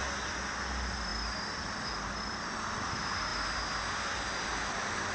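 Electric lift motors and propellers of a small homemade VTOL model aircraft hovering overhead, a steady whirring buzz with a faint high whine.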